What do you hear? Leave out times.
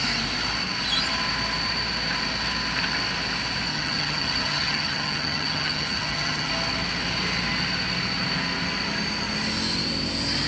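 Heavy excavator diesel engine running steadily.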